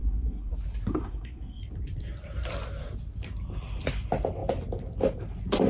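Close-up eating sounds of chicken wings being chewed: chewing and mouth smacks, a run of short sharp smacks growing louder in the last two seconds.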